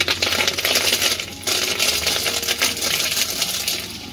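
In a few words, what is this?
snail shells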